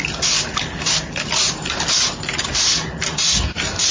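Hand spray bottle spritzing water onto an IOD paint inlay's backing sheet: about six short hissing puffs of mist, roughly two a second, wetting the sheet so it can be peeled off.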